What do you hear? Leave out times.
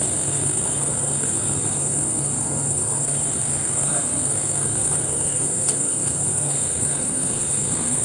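Steady, unbroken high-pitched chorus of night insects such as crickets.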